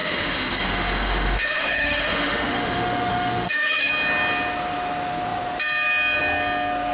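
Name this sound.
church bell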